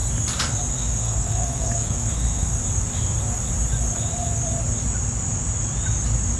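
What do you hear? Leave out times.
Steady high-pitched insect chorus trilling without a break, with faint repeated chirps and a low rumble underneath.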